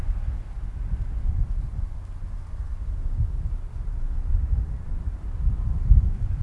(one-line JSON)
{"title": "Sand Lake Park, McCollister Blvd, Iowa City, IA, USA - Terry Trueblood Ambient", "date": "2022-01-23 09:55:00", "description": "Ambient noise of wind and cars passing by at Terry Trueblood Recreation Area in Iowa City. Recorded on H4n Pro.", "latitude": "41.63", "longitude": "-91.53", "altitude": "195", "timezone": "America/Chicago"}